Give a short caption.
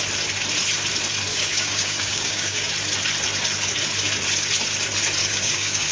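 Whirlpool AWG 371 front-loading washing machine on a rinse.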